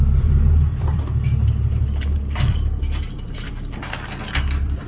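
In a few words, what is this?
engine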